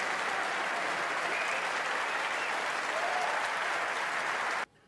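Snooker arena audience applauding a shot with steady, even clapping that cuts off suddenly near the end.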